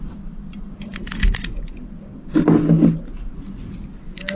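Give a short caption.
Metal-on-metal clicks of small 6.35 mm (.25 ACP) brass cartridges being pressed one by one into the magazine of a C.G. Haenel Schmeisser Model 1 pocket pistol.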